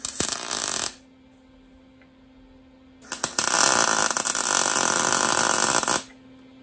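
MIG welder arc welding a bolt onto a steel plate, with sparks flying. A short burst just under a second long comes first, then a longer run of about three seconds.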